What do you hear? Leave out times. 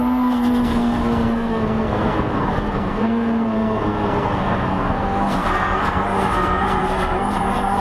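Audi TT race car's engine heard from inside the cockpit at racing speed, its note climbing and falling.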